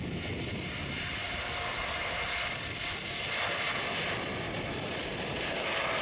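Boeing 787-9's twin turbofan engines at takeoff power as the jet begins its takeoff roll: a broad rush with a steady whine coming in over it, growing louder.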